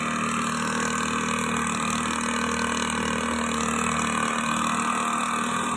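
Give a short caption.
Small two-stroke engine of a backpack power blower running steadily as it blows granular fertilizer out through its long spout over the rice. It grows gradually louder as it comes closer.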